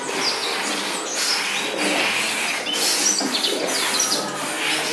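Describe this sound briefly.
Small birds chirping in many short, high calls over a low background murmur.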